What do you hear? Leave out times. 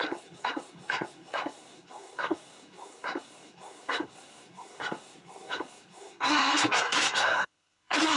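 A printer printing.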